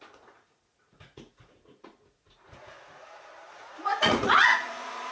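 Hair dryer switched on: a loud burst as the motor starts, its whine sweeping up in pitch, then running steadily. Before that, a few light clicks of items being handled on the counter.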